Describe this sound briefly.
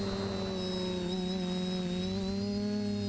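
Quadcopter's brushless motors and propellers heard from on board the aircraft: a steady multi-tone drone with a thin high whine above it. The pitch dips briefly several times as the throttle eases and picks up again.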